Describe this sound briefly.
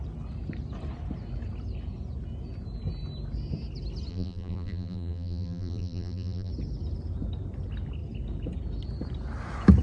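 Outdoor ambience by the water.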